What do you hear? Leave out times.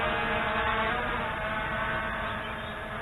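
MJX Bugs 5W quadcopter hovering.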